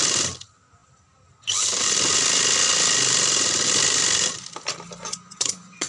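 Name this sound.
sewing machine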